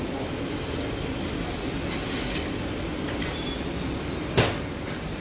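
Steady low mechanical rumble of bakery machinery, with one sharp knock about four and a half seconds in.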